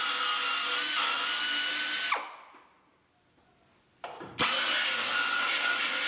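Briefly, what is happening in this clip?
Pneumatic finger belt sander grinding the steel inner sill flange of a car body.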